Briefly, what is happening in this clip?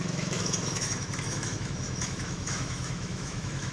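Motorcycle engine running steadily at low revs, a low, even drone that holds the same pitch throughout.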